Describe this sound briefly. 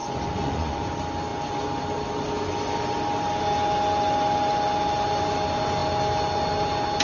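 Sawdust briquette machine running under its electric motor.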